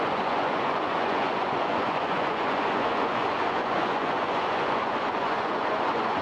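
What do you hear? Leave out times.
Mountain creek rushing, a steady loud noise of water.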